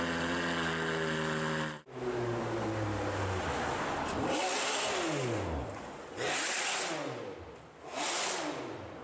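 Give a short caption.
High-performance supercar engines revving and accelerating in a run of short clips cut together.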